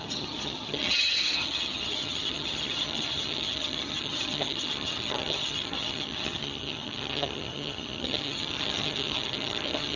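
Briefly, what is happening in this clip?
Maxi roll paper making line running: a steady machine hiss with a constant hum beneath it and scattered light clicks.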